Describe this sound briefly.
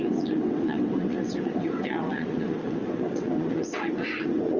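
Steady running rumble and hum of an airport metro express train heard from inside the passenger carriage.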